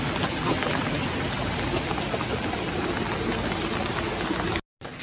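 Steady rain, an even hiss with scattered drop ticks, that cuts off abruptly about four and a half seconds in; after the cut comes a brief rustle and a few light taps.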